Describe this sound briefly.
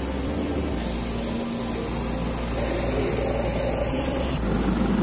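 Steam pressure washer running steadily while its jet hisses against the underside, wheel well and suspension parts of a raised pickup. The sound shifts abruptly a few times as the spraying moves from spot to spot.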